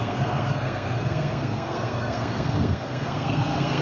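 Steady street noise from a phone-filmed street clip: engines running with a low rumble under a constant background wash.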